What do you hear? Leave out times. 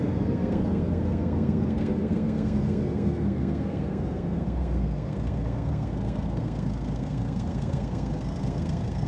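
Scania L113CRL bus's rear-mounted 11-litre six-cylinder diesel engine, heard from inside the passenger cabin while the bus is under way.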